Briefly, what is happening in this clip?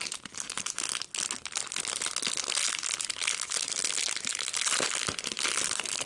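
Soap packaging torn open and crinkled by hand.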